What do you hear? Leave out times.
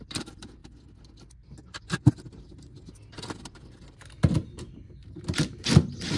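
Metal clinks and rattles of bolts and hand tools as the stator of a washing machine's direct-drive motor is bolted back onto the tub.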